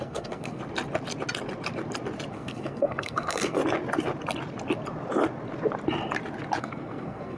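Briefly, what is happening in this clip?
Eating pani puri: crisp puri shells cracking and being chewed, an irregular run of crunches and clicks with a few louder crunches spread through.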